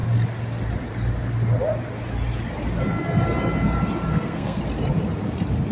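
Outboard motors of a center-console fishing boat running at low speed as it passes, a steady low drone. Near the middle a faint high steady tone sounds for about a second and a half.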